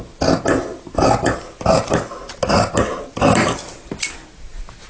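Scissors cutting through knit fabric along a paper pattern: a run of irregular snips, the metal blades clicking as they close, dying away about four seconds in.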